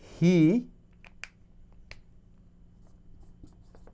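Felt-tip marker writing on a whiteboard: a few short, sharp strokes, the loudest about one and a half seconds in, then fainter ticks near the end.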